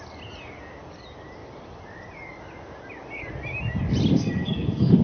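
Birds chirping and singing in short phrases. From about three and a half seconds in, an uneven low rumble builds and grows louder, drowning out the birds by the end.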